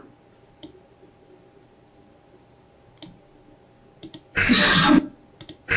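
Several sharp, isolated computer mouse clicks about a second apart, at a desk in a small room. Near the end they are followed by two louder, noisy half-second sounds.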